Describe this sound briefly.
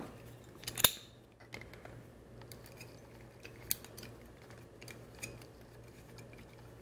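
Steel slip-joint pliers clicking and scraping on the plastic lens ring of an IP camera as they grip and twist it.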